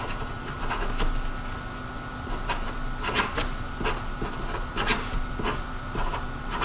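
Marker pen writing on paper: a string of short scratching strokes as letters, circles and connecting lines are drawn.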